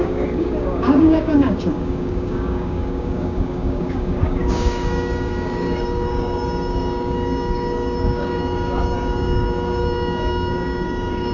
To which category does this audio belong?
Soundscapes > Urban